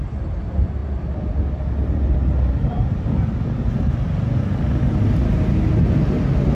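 Road traffic: the low engine rumble of passing vehicles, getting a little louder in the second half.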